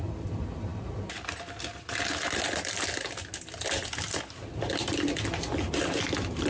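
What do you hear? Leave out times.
Thin plastic piping bag crinkling and rustling as it is opened out in a glass measuring jug and filled with meringue from a spatula.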